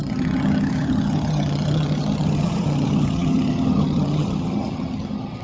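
Single-stage walk-behind snow blower running, a steady motor hum that wavers slightly in pitch as it throws snow.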